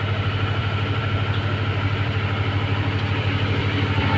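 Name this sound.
engine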